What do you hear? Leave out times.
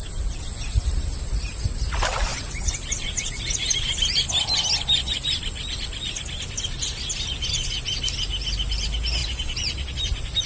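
Open-country ambience.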